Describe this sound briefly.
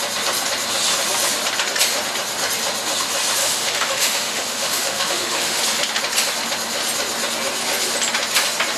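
Antique letterpress printing presses running, including an Original Heidelberg platen press, with a steady mechanical clatter of rapid clicks and clacks.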